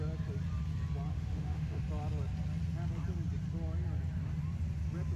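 Steady low rumble of production sedan race car engines running at parade pace, with indistinct voices talking over it.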